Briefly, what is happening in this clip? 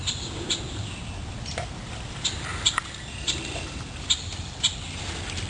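Light water splashing in a pond.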